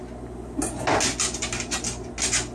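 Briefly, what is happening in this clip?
A cockatoo's claws and beak clicking and tapping on a tiled floor among scattered toys and metal bowls.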